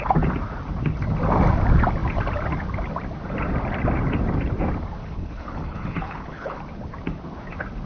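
Wind buffeting the microphone and water sloshing against a kayak hull on a choppy sea, with scattered small knocks.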